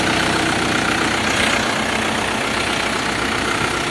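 Iseki TA607 tractor's turbo diesel engine idling steadily, an engine the seller calls still in top condition.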